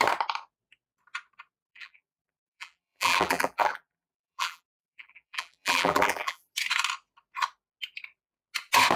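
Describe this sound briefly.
Plastic tabletop finger basketball game being played: a finger-pressed plastic launcher lever flicks small plastic balls at the hoop, and each shot sets off a cluster of sharp clacks and light rattles as the ball strikes the plastic backboard and rim and bounces back down the court.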